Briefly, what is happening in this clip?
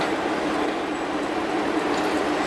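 Class 117 first-generation diesel multiple unit running past at close range, its underfloor diesel engines running steadily under the rumble of wheels on the rails.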